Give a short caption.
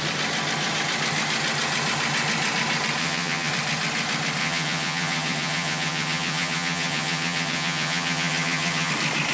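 1955 Ford Crown Victoria's V8 engine idling steadily.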